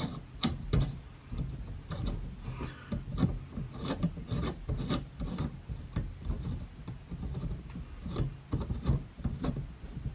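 Fastener being screwed up by hand through a wooden block under the bench to clamp a homemade plywood vise down: irregular wooden rubbing and small knocks, a few a second.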